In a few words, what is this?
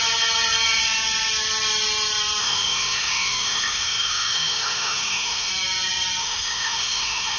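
bicycle freehub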